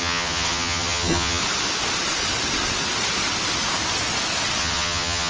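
Thin mountain waterfall falling down a rock face, a steady, even rushing hiss. There is a short low thump about a second in.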